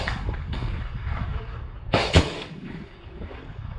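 Gunshots from a Smith & Wesson M&P 15-22, a .22 LR semi-automatic rifle: a sharp crack right at the start, then two more in quick succession a little past two seconds in, each trailing off briefly.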